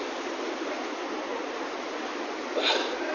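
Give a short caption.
River water rushing and lapping right at a camera held at the surface.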